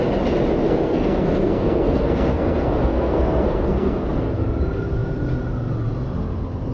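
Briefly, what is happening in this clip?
New York City subway train on the elevated track beside the platform.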